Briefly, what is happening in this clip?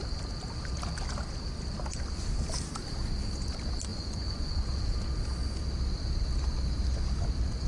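Wind rumbling on the microphone.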